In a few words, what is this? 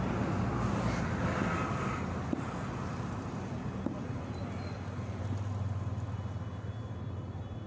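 cleaver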